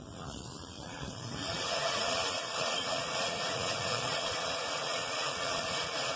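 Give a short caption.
Compressed-air blow gun hissing as air is blown into a motorcycle engine to drive out the oil left inside.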